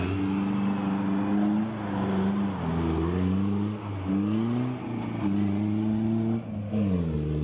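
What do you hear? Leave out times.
Mahindra 4x4 jeep engine revving hard, its pitch rising and falling over and over as the wheels spin through deep mud and fling it into the air.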